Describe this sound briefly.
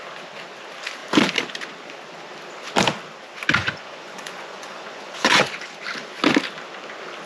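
Split firewood pieces knocking against each other as they are set down on a stack.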